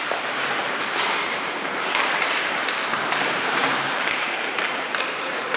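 Ice hockey play on a rink: several sharp clacks and knocks of sticks, puck and boards over a steady wash of rink noise, the loudest knock a little over one and a half seconds in.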